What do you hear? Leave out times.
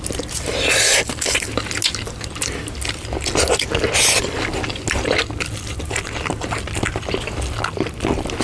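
People chewing and biting food close to the microphone, with scattered mouth clicks and a few louder crunchy bites.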